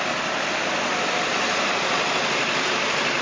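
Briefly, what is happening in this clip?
Steady, loud hiss and rush from a standing Nilgiri Mountain Railway steam locomotive.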